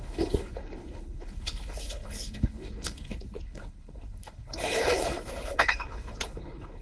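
Eating sounds of two people eating rice and fried chicken by hand: chewing and smacking, with many small clicks from fingers working food on the plates and light clinks of dishes, and a brief louder slurp-like noise about four and a half seconds in.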